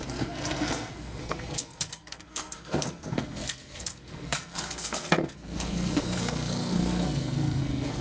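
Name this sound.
fan guard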